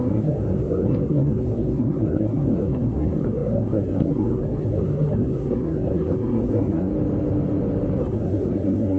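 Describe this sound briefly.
Motorcycle riding along at a steady speed: its engine running under a dense rumble of wind and road noise. The engine note drifts gently up and down.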